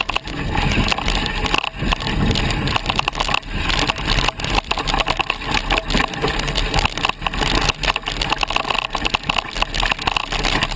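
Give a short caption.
Mountain bike ridden fast over a dirt forest trail: tyres on the dirt and a constant clattering and knocking of the bike over roots and bumps, loud and unbroken.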